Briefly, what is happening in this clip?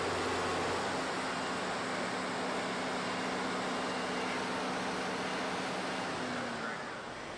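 A 2023 Massey Ferguson 8732 tractor's six-cylinder diesel engine running steadily at high revs.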